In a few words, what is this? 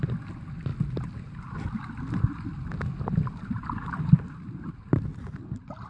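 underwater water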